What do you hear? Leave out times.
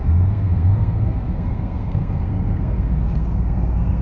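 Car engine and road noise heard from inside the cabin while driving slowly: a steady low hum.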